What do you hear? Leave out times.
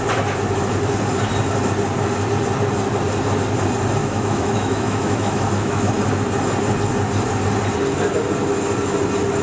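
Steady mechanical hum and rumble of running machinery, even in level, with a few constant tones through it.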